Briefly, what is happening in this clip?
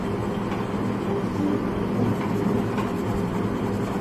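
Pencil lead scratching on paper as strokes are drawn and shaded, over a steady low background hum.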